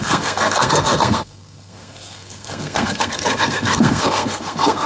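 Chef's knife sawing back and forth through a cooked steak and scraping on a wooden cutting board, a faint rapid rasping of strokes. It breaks off abruptly about a second in, then resumes more slowly with a few sharp ticks of the blade on the board.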